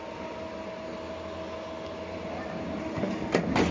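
Touchline CF375 creaser/folder running: a steady machine hum with a faint slowly rising whine that grows louder, then rapid, irregular clicking and clattering from about three and a half seconds in.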